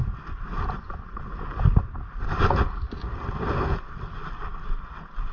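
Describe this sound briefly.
River water running around a wading angler, heard through a body-worn action camera's microphone, with several louder gusts of wind or handling bumps on the microphone.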